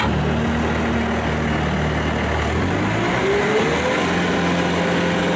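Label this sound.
diesel engine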